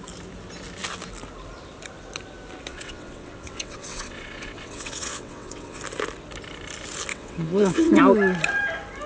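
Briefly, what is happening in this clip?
A rooster crowing.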